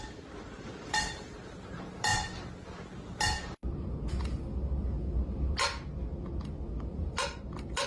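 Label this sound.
dripping water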